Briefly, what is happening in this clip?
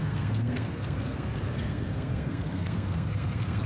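Steady low rumble of city traffic: cars and taxis idling and creeping along a wet road, with faint scattered clicks.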